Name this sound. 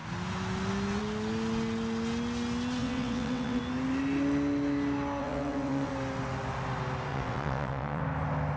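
model airplane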